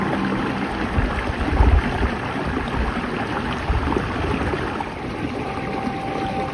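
Small snowmelt stream running over rocks and under fallen wood, a steady soft rush and trickle of water.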